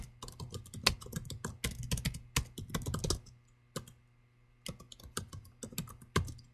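Computer keyboard typing: irregular keystrokes in quick runs, with a break around the middle, dying away near the end.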